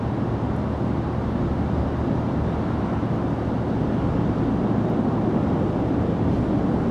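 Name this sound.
ambient noise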